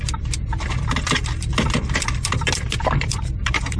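Cab noise of a pickup truck on the move: a steady low drone under a rapid, irregular run of clicks and ticks.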